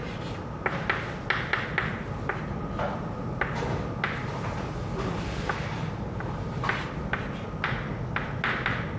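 Chalk on a blackboard while writing: an irregular run of sharp taps and short scratches as each stroke is made.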